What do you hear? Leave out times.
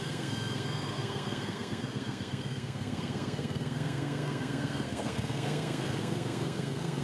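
Steady low rumble of a motor running, with a faint hiss above it.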